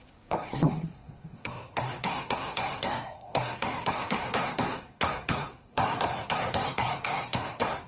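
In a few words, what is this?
rust scraping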